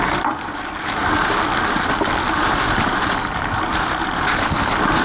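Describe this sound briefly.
Mountain bike ridden along a dirt singletrack: tyres rolling over dirt and fallen leaves, with frequent knocks and rattles from the bike over bumps.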